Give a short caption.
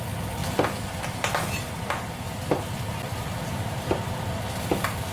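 Kitchen knife chopping bamboo shoot on a cutting board: about seven sharp, irregular knocks. Under them, a steady sizzle of squid cooking in a hot pan.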